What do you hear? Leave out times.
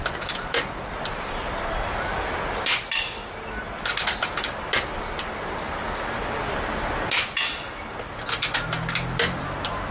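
FX Indy .22 PCP air rifle, set to 18 ft-lbs, firing shot after shot from its magazine.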